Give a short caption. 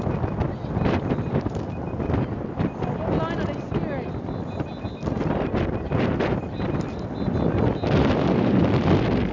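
Wind buffeting the microphone.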